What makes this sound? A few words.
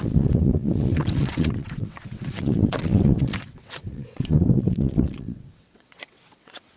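wind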